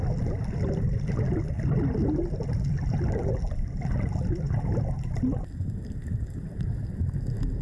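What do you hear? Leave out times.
Underwater sound heard through a camera's waterproof housing.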